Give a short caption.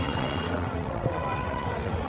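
Street traffic noise.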